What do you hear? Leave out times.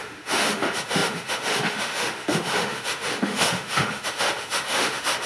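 Stiff-bristled push broom scrubbing a soapy rug, with quick rhythmic strokes through wet foam.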